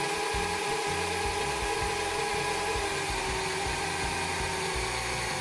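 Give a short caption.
Cordless drill starting up and spinning a flat glass lapping disc at a steady speed, a steady motor whine. A hair clipper's upper blade is held flat on the paste-coated glass, grinding against it.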